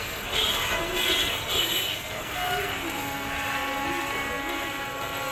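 Street traffic outside a busy railway station, with three short high beeps about half a second in, then a long steady horn note from about halfway that stops near the end.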